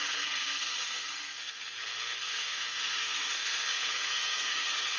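Lionel plastic-case Scout locomotive motor (1001-M) and its gears running steadily with a dense buzzing whir that dips slightly about one and a half seconds in. The owner takes the sound for dry gears and arcing inside the motor from dirty brushes or commutator face.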